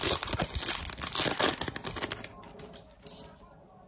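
A Yu-Gi-Oh trading card booster pack's foil wrapper being torn open and crinkled, a dense crackling that lasts about two seconds and then dies away.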